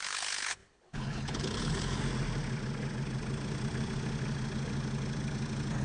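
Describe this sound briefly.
Off-road 4x4 engine idling steadily.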